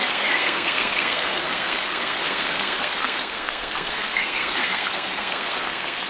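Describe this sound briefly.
Steady rush of a small waterfall splashing into a rocky stream.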